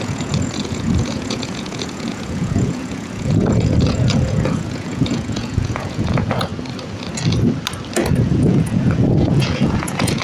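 Bicycle riding on city pavement, heard from the rider's handheld camera: wind buffeting the microphone and a rough road rumble, with light clicks and rattles from the bike that grow more frequent in the second half.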